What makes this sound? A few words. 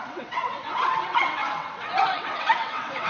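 dog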